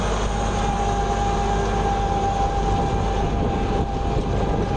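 Massey Ferguson 385 tractor's diesel engine running steadily under load, driving a rotavator that churns through the soil. A steady whine sits over the engine from about half a second in.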